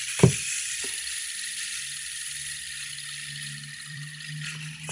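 Light-up LED fidget spinner whirring steadily on its bearing as it spins between the fingers, with a sharp click about half a second in and a few fainter clicks.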